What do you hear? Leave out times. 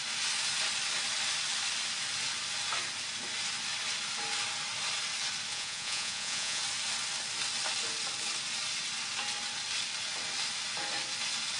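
Sliced red onions sizzling in hot coconut oil in a pan.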